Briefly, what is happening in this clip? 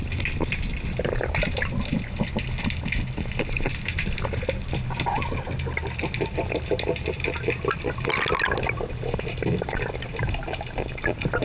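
Underwater sound through a GoPro housing: a steady crackle of water with bubbles and short knocks while the diver handles the catch.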